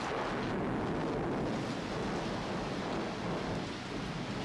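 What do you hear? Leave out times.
Heavy rain pouring, with thunder rumbling.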